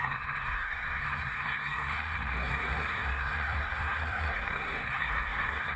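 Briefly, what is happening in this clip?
Losi Mini-T RC truck driving on asphalt, heard from a camera mounted on the truck: its electric motor and gears whine, rising and falling in pitch several times as it speeds up and slows down, over a loud rough rumble of its small tyres on the pavement.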